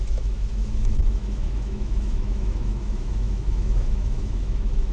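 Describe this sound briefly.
Car cabin noise at motorway speed on a wet road: a steady low rumble of engine and tyres with an even hiss from the wet tarmac.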